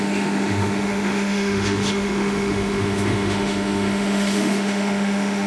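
Steady electrical hum over a low even hiss, with a few faint ticks about one and a half seconds in.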